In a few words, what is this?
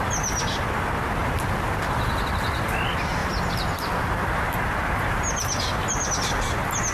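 songbird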